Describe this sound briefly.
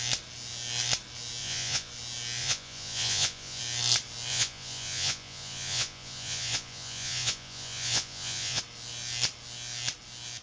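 Jacob's ladder traveling-arc display running: a loud electric buzz with a steady hum.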